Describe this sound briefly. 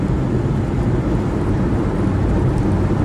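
Car driving at freeway speed: steady tyre and engine road noise, a low drone that holds even throughout.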